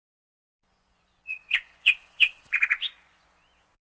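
A short run of high, bird-like chirps: a held note, then several sharp chirps about a third of a second apart, a quick triple and a final rising chirp, all within about a second and a half.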